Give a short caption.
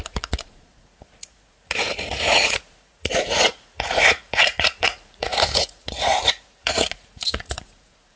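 Hands squishing, folding and stretching clear slime with makeup and glitter mixed in, making fast wet clicks and pops that come in runs separated by short pauses.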